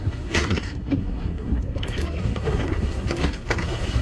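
Steady low rumble with scattered sharp clicks and knocks as metal pliers work a hook out of a landed albacore tuna's jaw on the boat deck.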